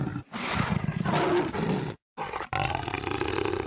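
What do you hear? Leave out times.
Jaguar roars and growls, a series of separate loud calls of varying length that stop abruptly between one and the next.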